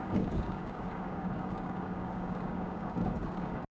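Steady road noise and engine hum inside a moving car's cabin, cutting off abruptly near the end.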